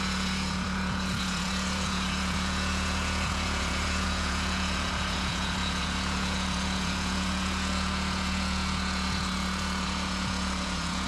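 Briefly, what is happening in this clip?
Small petrol engine of a garden tiller running steadily at an even speed.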